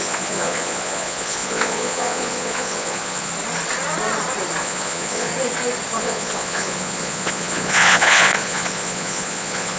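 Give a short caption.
Crickets chirping in a faint, steady high-pitched trill.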